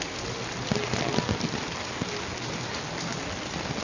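Steady rain: an even hiss dotted with the ticks of individual drops landing close by.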